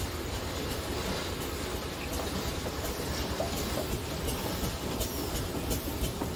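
Steam road engine on the move: a steady low rumble, with a run of sharp clicks and knocks in the last couple of seconds.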